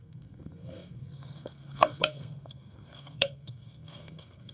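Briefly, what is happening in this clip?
Paratha dough being kneaded by hand in a bowl.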